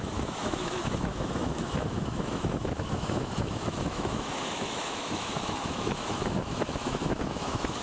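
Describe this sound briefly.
Wind buffeting the microphone over the steady rush of water and breaking waves along the hull of an MG Spring 25 sailing yacht running fast downwind in rough seas.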